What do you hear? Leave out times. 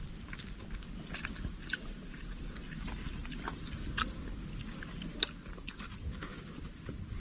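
Steady high-pitched drone of an insect chorus.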